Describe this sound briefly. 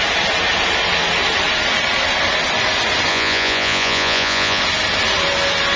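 Band sawmill blade cutting lengthwise through a teak log, a steady hiss of saw and machine with no break.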